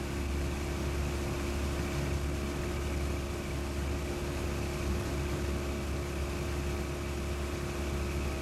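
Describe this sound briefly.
Motorboat engine running steadily under way, a constant drone with a strong low hum and several held pitches.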